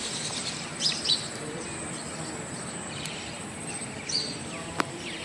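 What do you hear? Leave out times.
Birds chirping outdoors, many short high calls scattered throughout, over a faint low murmur.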